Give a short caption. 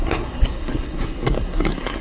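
A person biting into and chewing a slice of pizza: irregular crunches and mouth clicks.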